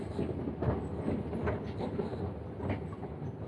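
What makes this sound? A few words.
metro train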